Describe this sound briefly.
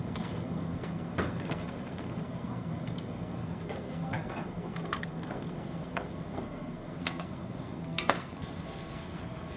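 Kitchen prep sounds from a small paring knife hulling fresh strawberries and the berries going into stainless-steel bowls.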